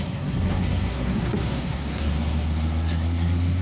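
A vehicle engine running with a steady low hum that grows stronger within the first second. About one and a half seconds in, a large knife strikes the wooden chopping block once with a sharp knock.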